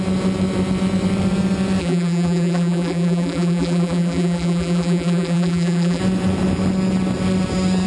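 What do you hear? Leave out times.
Quadcopter drone's motors and propellers heard from its onboard camera: a steady buzzing hum at an unchanging pitch, rich in overtones.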